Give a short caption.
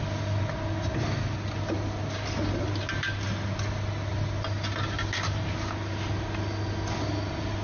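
WE67K 125-ton CNC hydraulic press brake running: a steady hum with a few sharp metallic clicks.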